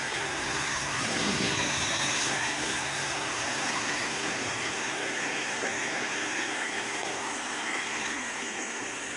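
Twin-engine widebody airliner's jet engines at take-off thrust, a steady roar heard from behind as it rolls and lifts off, easing slightly toward the end. A few brief sharp clicks sound over it, the loudest near the end.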